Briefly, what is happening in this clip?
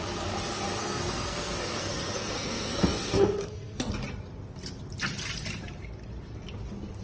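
Kitchen tap running into a plastic tub in a stainless steel sink, water splashing steadily as the tub fills.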